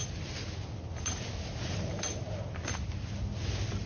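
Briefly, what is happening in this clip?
Dry twigs and sticks snapping and cracking as they are broken by hand.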